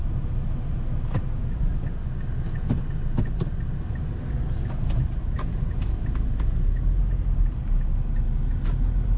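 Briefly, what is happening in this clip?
Car driving.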